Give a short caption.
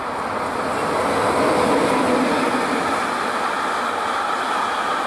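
Container freight train passing, wagons loaded with shipping containers.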